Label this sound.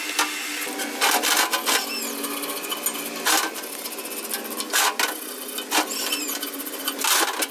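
MIG welder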